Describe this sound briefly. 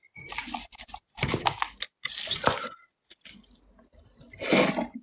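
Irregular rustling, crunching and clinking handling noises, coming in separate bursts with short gaps.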